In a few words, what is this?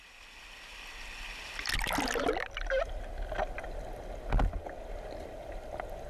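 stream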